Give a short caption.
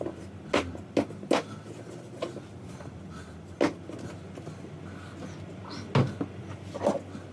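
Kitchen knife cutting apples on a cutting board.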